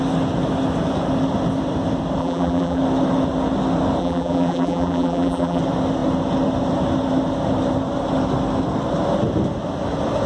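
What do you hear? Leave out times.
Skylink automated people-mover train running along its elevated guideway, heard from inside the car.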